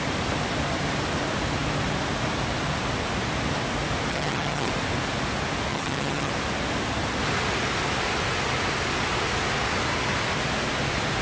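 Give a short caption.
Steady rushing noise spread evenly from low to high pitch, its tone shifting abruptly a few times.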